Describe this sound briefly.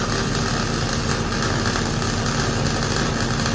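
Electric arc welding at the base of a steel post: a steady hissing arc, with a low even hum underneath.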